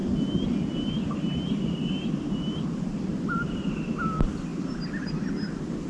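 A bird calling a run of about six short, evenly repeated chirps over the first three seconds, followed by a couple of lower notes, over a steady low background rumble. A single sharp click about four and a half seconds in is the loudest sound.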